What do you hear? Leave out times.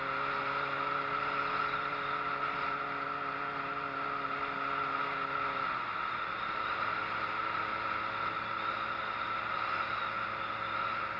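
Street motorcycle engine running under way on a climb.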